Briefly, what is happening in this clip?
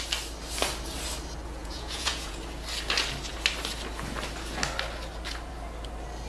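A sheet of origami paper rustling and crinkling as it is folded and creased by hand, in short scratchy bursts with a few light taps, over a steady low hum.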